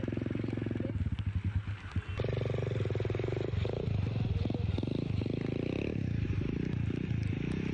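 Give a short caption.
A 125cc dirt bike's small single-cylinder engine running steadily as it is ridden through rainwater and mud.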